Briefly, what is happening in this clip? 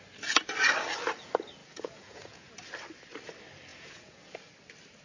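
A perforated metal ladle stirring chicken pieces in an aluminium pot, clinking and scraping against the pot in scattered knocks.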